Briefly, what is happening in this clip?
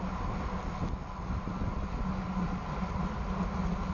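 Steady wind rush over a bike-mounted action camera's microphone on a road bike travelling at about 27 mph, with tyre and road noise underneath.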